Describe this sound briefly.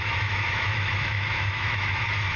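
Kart engine heard onboard at speed, its pitch climbing along the straights and falling away into the corners several times over the lap.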